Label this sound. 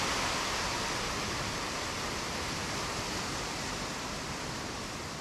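ocean waves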